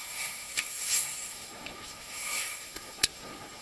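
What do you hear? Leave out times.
A paintbrush working thick enamel paint onto a cast-iron vice base: soft hissing bristle strokes with scattered light taps and clicks.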